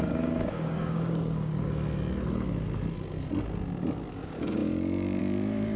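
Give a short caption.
Small pit bike engine running under throttle.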